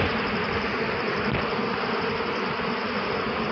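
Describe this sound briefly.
Steady buzzing of many honey bees flying around eucalyptus trees and their hives, foraging for nectar.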